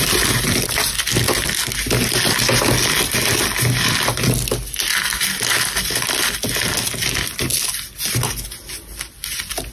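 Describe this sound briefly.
Hands crushing and crumbling blocks of gym chalk.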